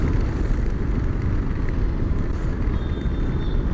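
Royal Enfield Thunderbird motorcycle ridden at road speed: a steady low rumble of wind on the rider's microphone over the single-cylinder engine.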